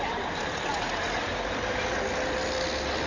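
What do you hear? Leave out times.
Semi truck's diesel engine under full load, running loud and steady as it drags a weighted pulling sled down a dirt track, with a crowd's voices underneath.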